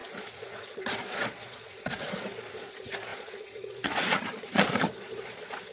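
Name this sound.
water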